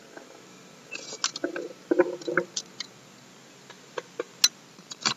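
Handling noise from the camera being picked up and turned round on a table: scattered small clicks, knocks and rustling, with two sharp clicks near the end.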